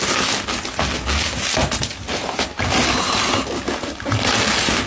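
A dog tearing and crumpling a present's wrapping: irregular crinkling and crackling of paper.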